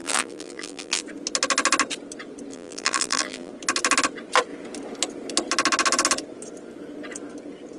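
Three quick runs of rapid light hammer taps on a screwdriver set against the aluminium case of a VW air-cooled engine at the oil pump, with a few single metal clicks between them.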